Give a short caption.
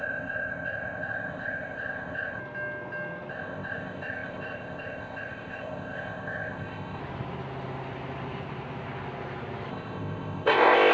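Norfolk Southern SD70ACe diesel locomotive's horn sounding three long blasts as the coal train approaches, after a steady distant rumble of the oncoming train.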